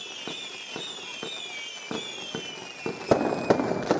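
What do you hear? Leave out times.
Fireworks display: volleys of whistling fireworks, many whistles at once, each falling in pitch, over continuous crackling and popping from bursting shells. The whistles come in three or four bunches, and the crackling is densest in between.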